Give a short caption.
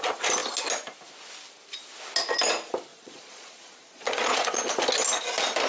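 Loose metal lathe tooling clinking and rattling as it is rummaged through by hand.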